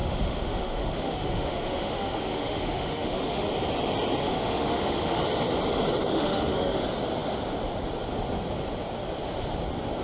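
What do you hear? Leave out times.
Ocean surf breaking and washing over the rocks below, swelling and easing with each wave, with wind buffeting the microphone.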